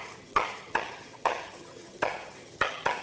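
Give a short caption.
Chalk writing on a blackboard: about a dozen sharp taps and short scrapes at uneven intervals as a word is chalked up letter by letter.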